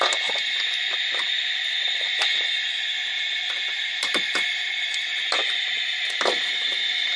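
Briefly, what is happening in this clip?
Mongoose car alarm siren giving off a steady static-like hiss, a fault: it keeps hissing whether the alarm is armed or disarmed and with its siren kill switch turned. A few scattered clicks and taps sound over it.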